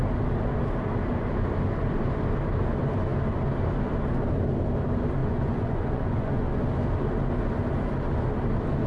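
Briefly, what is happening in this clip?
A car driving on suburban roads, with a steady low rumble of engine and tyre noise that does not change.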